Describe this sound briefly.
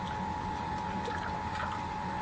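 Steady high whine over a low hum, with water sounds and scattered faint ticks.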